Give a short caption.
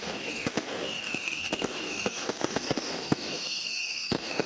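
Fireworks display.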